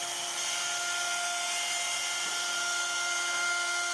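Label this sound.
CNC router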